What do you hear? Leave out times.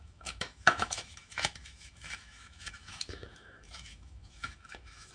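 Plastic casing of a Milwaukee M12 6.0 Ah lithium-ion battery being pressed back together by hand around its cell pack.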